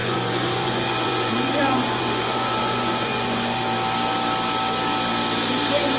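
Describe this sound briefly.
Dyson V11 Animal cordless stick vacuum running on carpet, picking up spilled cream of wheat. It comes on suddenly and holds a steady whine with several fixed tones.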